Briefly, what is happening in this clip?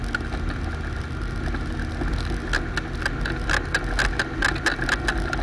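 Motorboat running at towing speed: a steady engine drone with water rushing past the hull and frequent short knocks and buffets.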